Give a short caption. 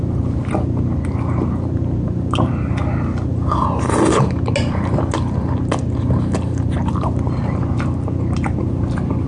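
Close-up chewing and mouth sounds of someone eating chicken alfredo spaghetti.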